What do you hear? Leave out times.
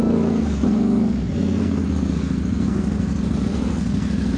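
ATV engines running at a steady idle.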